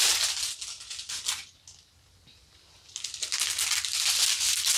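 Strips of small plastic diamond-painting drill bags crinkling and rustling as they are handled. It stops for about a second and a half, then resumes about three seconds in.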